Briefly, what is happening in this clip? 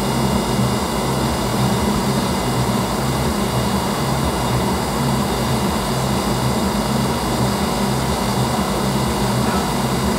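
Steady low hum with a constant hiss, unchanging throughout.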